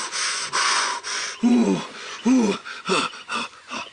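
A man blowing out three hard, puffing breaths, then letting out a few short strained grunts, from the effort of heaving a dead deer up by its hind legs.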